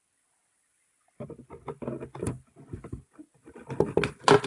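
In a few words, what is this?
handling noise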